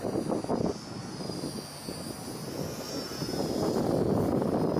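The twin brushed electric motors and three-blade propellers of an EasySky micro P-38 RC plane in flight: a thin high whine that bends up and back down in pitch about three seconds in as the plane passes. Gusty wind noise on the microphone is louder than the whine.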